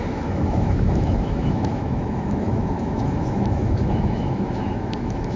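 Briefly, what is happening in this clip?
Steady road and engine noise inside a moving car's cabin, a low rumble of tyres and engine on a winding hill road.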